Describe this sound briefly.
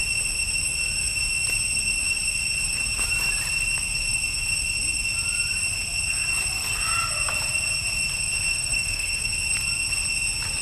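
Steady high-pitched drone of forest insects.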